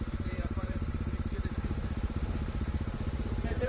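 Trials motorcycle engine idling steadily with a rapid, even beat.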